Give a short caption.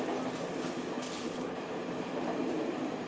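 Taiwan Railways passenger coach rolling along the line, heard from inside at the rear of the train: a steady rumble of wheels on rail.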